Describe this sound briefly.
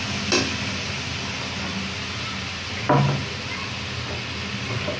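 Chickpeas and chopped tomatoes sizzling gently in a metal kadai while a slotted spoon stirs them.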